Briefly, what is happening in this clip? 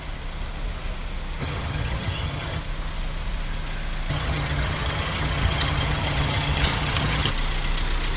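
A car engine idling steadily.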